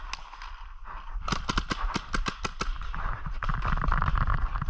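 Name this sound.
paintball marker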